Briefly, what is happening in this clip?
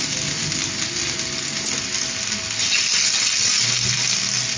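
Spice-coated fish steaks shallow-frying in hot oil in a pan, sizzling steadily.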